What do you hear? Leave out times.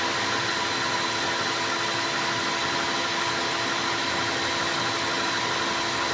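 Stand mixer running steadily at high speed, its whisk beating eggs and sugar into a thick, creamy batter. The motor gives a constant, even hum that does not change pitch.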